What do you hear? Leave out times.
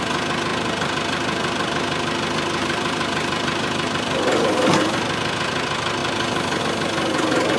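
Caterpillar backhoe loader's diesel engine running steadily as the backhoe arm digs out a stump, its note swelling briefly a few times.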